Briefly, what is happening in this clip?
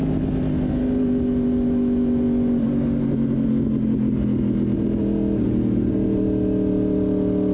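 Yamaha YZF-R1M's crossplane inline-four engine running hard on track, heard from on the bike with wind rush.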